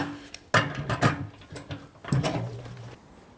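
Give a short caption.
A few clunks and knocks of fuel cans being handled.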